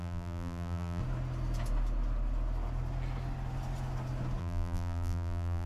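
Valtra tractor engine running steadily at moderate revs, driving the rake through the PTO set to 540 Eco.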